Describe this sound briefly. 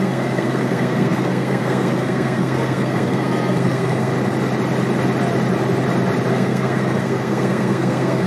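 An engine idling steadily, a constant low hum heard from inside a military vehicle's cab.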